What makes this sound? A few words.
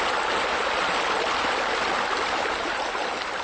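running water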